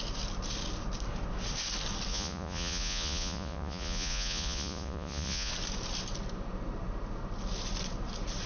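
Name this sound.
paper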